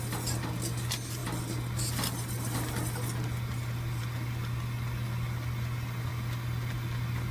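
A saucepan of thickened cornstarch-and-water paste bubbling as it nears a full boil on a gas burner while a wire whisk stirs it, over a steady low hum. A few light clicks of the whisk against the stainless pan come in the first few seconds.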